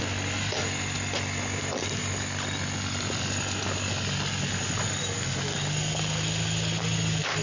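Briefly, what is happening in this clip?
Steady high-pitched insect drone from crickets or cicadas, over a low steady hum.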